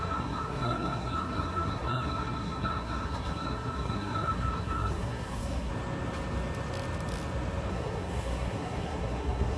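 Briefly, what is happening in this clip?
Hankyu 3300-series train standing at a station with its doors just closed.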